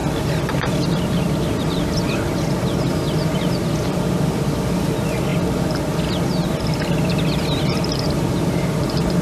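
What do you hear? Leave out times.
Background birdsong: assorted small birds chirping and whistling, scattered short calls throughout, over a steady low hum.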